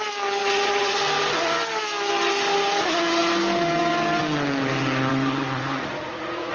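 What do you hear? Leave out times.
GTE race cars, including a Porsche 911 RSR with its flat-six, braking and downshifting into a corner. The engine note falls in a series of steps, jumping back up briefly at each gear change.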